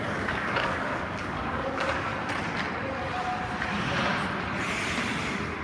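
Ice rink sounds: skate blades scraping and carving the ice in a steady swelling hiss, with a few sharp knocks of hockey gear on the ice.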